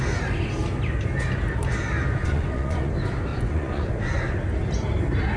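Birds calling outdoors, a scatter of short calls over a steady low rumble.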